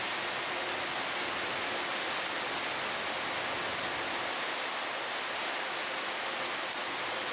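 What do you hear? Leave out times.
Steady, loud hiss of torrential rain and tyre spray on a Hino Selega HD coach driving through heavy rain, with a faint engine hum underneath.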